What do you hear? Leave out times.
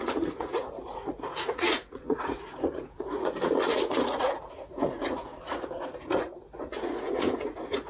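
Flat-pack shoebox being handled and folded by hand: irregular rubbing and scraping with sharp clicks and crinkles.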